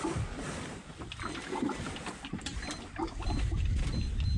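Sea water lapping and splashing against the side of a small fishing boat, with scattered light clicks from the rod and reel as the angler fights a heavy fish. A low rumble grows about three and a half seconds in.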